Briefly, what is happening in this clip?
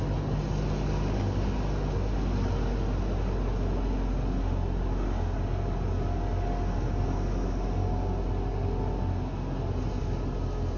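Končar NT 2200 low-floor electric tram running steadily along the track, heard from inside the driver's cab. Its wheels rumble on the rails under a low hum, and faint whining tones drift slowly up and down in pitch.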